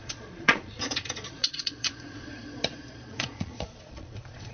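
Irregular small metallic clicks and taps as hands fit parts and a screw back onto a disassembled chainsaw, some coming in quick clusters about one and two seconds in.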